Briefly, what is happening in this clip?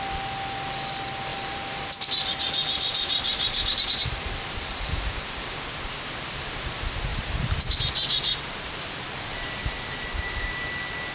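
Steady high-pitched chorus of crickets and other insects. Three louder buzzy calls cut in, each starting with a quick downward sweep.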